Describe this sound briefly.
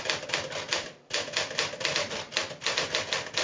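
1965 Smith-Corona Sterling manual portable typewriter being typed on steadily.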